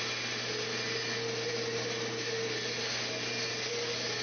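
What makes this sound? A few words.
bandsaw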